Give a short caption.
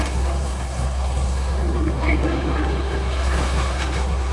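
Yanmar mini excavator's diesel engine running steadily as the boom swings back and the bucket digs into rubble.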